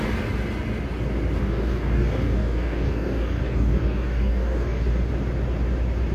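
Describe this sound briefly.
Steady low road and engine rumble heard from inside a car cruising on an expressway.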